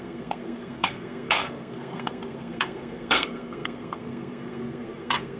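Sledgehammer blows landing on a handled top tool held on red-hot steel over the anvil: four heavy, ringing metal strikes about two seconds apart, each one after a lighter knock. A steady low hum runs underneath.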